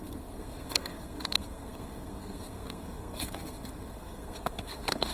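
A few faint, scattered plastic clicks and scrapes as the white cap of an orange plastic pill bottle is worked and twisted open, with a small cluster of clicks near the end.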